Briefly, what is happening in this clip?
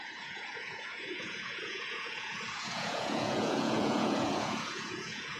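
Tractor-driven mobile rice mill running steadily while it mills Mansoori paddy, with a constant hum and whine from its huller, polisher and blower.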